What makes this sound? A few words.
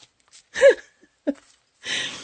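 breathing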